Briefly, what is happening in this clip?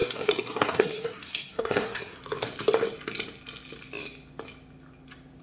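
Bichon Frise puppies rooting in fabric snuffle toys for treats.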